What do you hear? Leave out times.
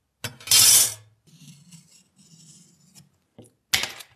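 Sparse clicks and metallic clinks of small parts being handled and fitted.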